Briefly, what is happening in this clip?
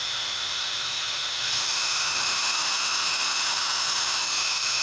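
Electric DeWalt drill with a 3/16-inch bit drilling through a cheek-rest slot into a rifle stock.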